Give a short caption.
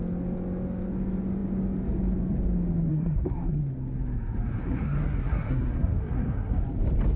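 Onboard sound of a 1984 Opel Ascona C's 2.0-litre C20NE eight-valve four-cylinder engine driven hard on a race track. The revs hold high and steady.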